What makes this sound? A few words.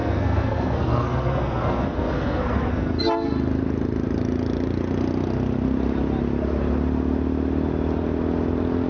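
truck engine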